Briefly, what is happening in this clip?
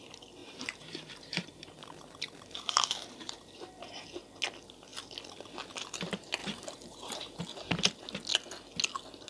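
Close-miked eating sounds: a person biting and chewing crunchy fried fritters and mouthfuls of rice with dal eaten by hand, with many short, sharp crunches.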